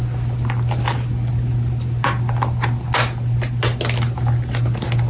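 Paper rustling and crinkling in short, scattered bursts as a small paper-wrapped gift is handled and opened by hand, over a steady low hum.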